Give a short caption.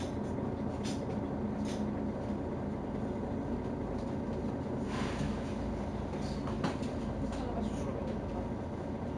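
Mercedes-Benz Citaro diesel city bus idling steadily at a stop, with a steady engine hum.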